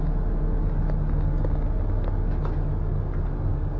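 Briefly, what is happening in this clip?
A steady low mechanical hum with a few faint clicks on top.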